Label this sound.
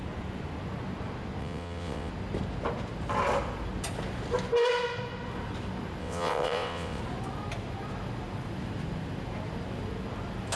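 stool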